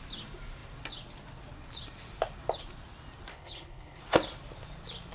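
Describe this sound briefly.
Clicks and crinkles of plastic toy packaging being handled and pried open.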